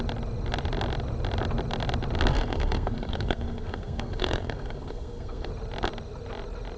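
Car driving over a rough, broken dirt road: engine and tyres rumbling, with frequent knocks and rattles as the car jolts over ruts and stones, and a louder jolt about two and a half seconds in.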